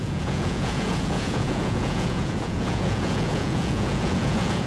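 Railway freight wagons rolling past close by, their steel wheels running on the rails with a loud, steady rumbling noise.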